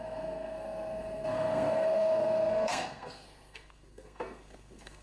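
Electric dough mixer running with a steady hum as it beats almond-and-sugar marzipan paste in its metal bowl. The hum gets louder, then cuts off suddenly about three seconds in as the machine is switched off. A few short knocks follow as a utensil works in the bowl.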